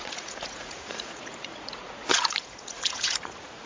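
Shallow river water sloshing and trickling close to the microphone as a caught rainbow trout is lowered back into the river for release. Two short splashes come about two and three seconds in.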